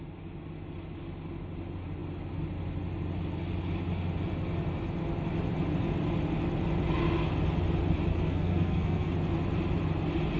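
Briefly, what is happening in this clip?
Large container ship passing close by, its engines and machinery giving a steady low hum with several stacked tones.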